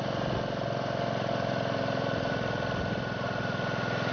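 Royal Enfield Classic 350's single-cylinder engine running at low revs under way. It gives a steady, even beat of firing pulses, the low-revving thump of a big single.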